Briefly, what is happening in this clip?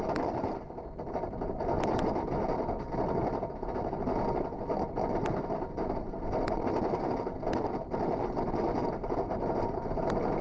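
Bicycle tyres rolling over rough, cracked asphalt.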